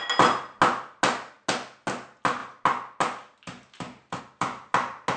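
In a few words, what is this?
meat mallet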